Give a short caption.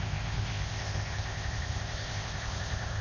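John Deere 3025E compact tractor's three-cylinder diesel engine running steadily under work.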